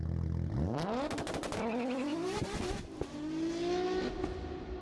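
Car engine accelerating hard, its pitch rising three times in a row as it climbs through the gears, with a quick string of sharp cracks about a second in; the sound thins and fades toward the end.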